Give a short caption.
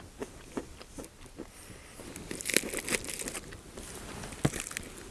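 Close-miked handling noise from a titanium cook pot and the crinkly things packed in it.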